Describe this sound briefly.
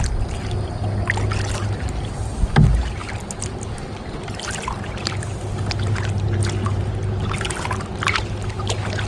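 Canoe being paddled.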